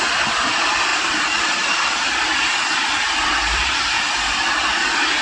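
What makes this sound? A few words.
heat gun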